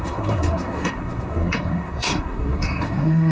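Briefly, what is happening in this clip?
Irregular knocks, clicks and clunks of metal as the BMW E60's one-piece exhaust system is shifted back under the lifted car.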